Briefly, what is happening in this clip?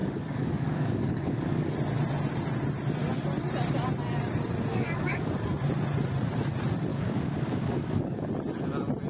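Suzuki motorcycle engine running steadily while it pulls a passenger sidecar (becak motor) along a road, heard from the sidecar with wind and road noise.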